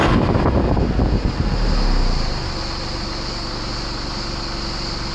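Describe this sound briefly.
Exhaust of a BMW 116d's 1.5-litre three-cylinder diesel idling at the tailpipe.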